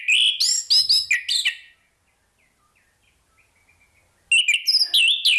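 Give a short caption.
Orange-headed thrush singing in full voice.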